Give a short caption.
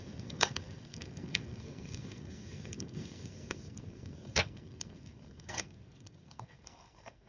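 Paper stickers and cut paper pieces being handled with metal tweezers on a journal page: paper rustling, with scattered sharp taps and clicks as the tweezers press and place the pieces.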